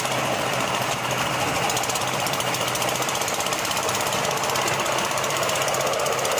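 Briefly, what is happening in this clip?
A small motorized rail car's engine runs steadily with a dense, rapid rattling as it travels along the rails, with a constant low hum underneath.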